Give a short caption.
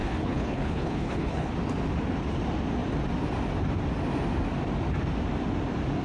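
Inside an R160 subway car running at speed through a tunnel: a steady rumble of wheels on rail, broken by scattered clicks and knocks over rail joints.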